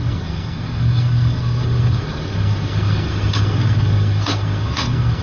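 Small sharp clicks of a screwdriver and plastic case parts as a laptop's bottom panel is screwed back together: a faint click about three and a half seconds in, then two louder ones about half a second apart. A low steady hum runs underneath.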